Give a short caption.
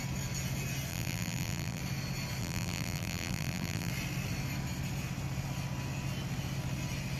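Engines of the Grimaldi ferry Catalina running at berth: a steady low drone that never changes, from a ship whose funnel is putting out smoke while it lies alongside.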